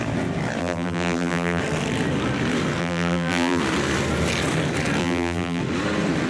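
Several motocross bikes racing, their engines revving up and down over and over as the riders jump and take a turn; the engine notes overlap, rising and falling in pitch every second or so.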